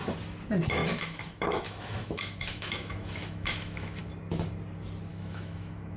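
Wooden rolling pin rolling over strips of dough on a wooden worktop, with a sharp knock of wood on wood about once a second.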